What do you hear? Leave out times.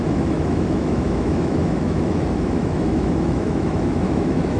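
Steady cabin noise of a Boeing 737-400 on approach with flaps extended: a low, even rumble and rush of its CFM56 turbofan engines and the airflow, heard from a seat over the wing.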